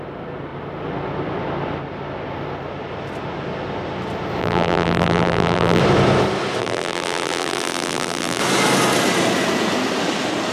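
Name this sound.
freight train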